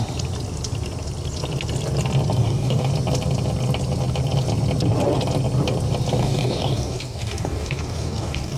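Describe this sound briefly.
Water from a hose running and splashing steadily over squid as it is rinsed and cleaned by hand, with many small wet clicks from the handling.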